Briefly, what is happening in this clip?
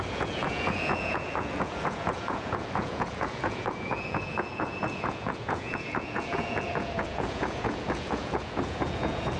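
A trotting horse's hooves striking a wooden sounding board in a quick, even rhythm of sharp clicks. High whistle-like tones come and go over the hoofbeats.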